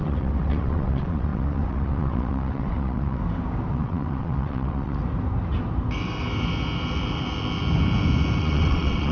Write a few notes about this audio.
The machine that builds the massive coal mountains for storage before it is loaded on to trains. It produces some powerful low frequencies. Half way through the recording alarms sound for the start of the nearby conveyer belts.